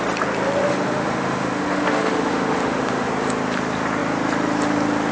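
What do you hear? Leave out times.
An engine running steadily nearby: an even, low hum of several tones that holds through the whole stretch without revving.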